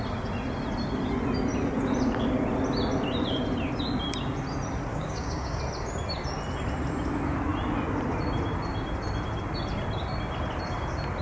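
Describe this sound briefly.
Small birds chirping and calling repeatedly over a steady low background rumble.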